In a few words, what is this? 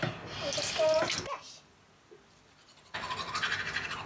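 toothbrush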